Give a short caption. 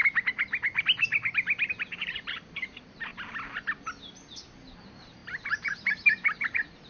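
Young yellow-vented bulbul calling in bursts of rapid, chattering notes.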